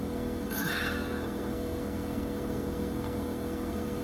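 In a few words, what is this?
sigh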